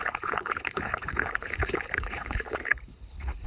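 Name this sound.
pouring liquid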